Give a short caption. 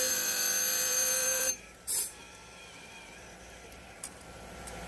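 Automatic saw chain grinder's wheel grinding saw chain cutters.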